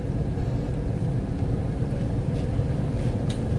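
Steady low rumble of background noise, with a couple of faint clicks late on.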